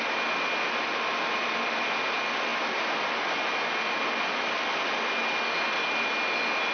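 Steady railway-station platform noise: an even rushing hiss with a thin high whine over it that stops near the end.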